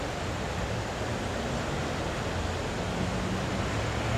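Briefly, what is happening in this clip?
Steady rushing noise of the flooding Delaware River's fast brown current.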